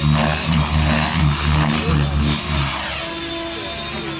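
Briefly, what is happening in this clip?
Radio-controlled helicopter in flight: its rotor and motor give a steady buzz.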